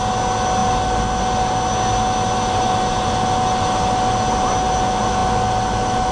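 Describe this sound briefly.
de Havilland DHC-3 Otter seaplane's engine and propeller running steadily, heard close up from outside the cabin.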